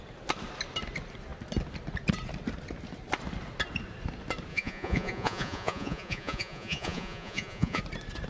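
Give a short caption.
Badminton rally: a rapid series of sharp racket hits on the shuttlecock, with short shoe squeaks on the court between them, over a low arena crowd murmur.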